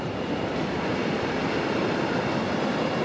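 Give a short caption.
Freight train of flat wagons rolling past, with a steady rumble and clatter of wheels on the rails.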